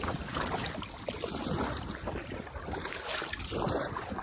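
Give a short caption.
Small waves lapping and slapping against a plastic kayak's hull.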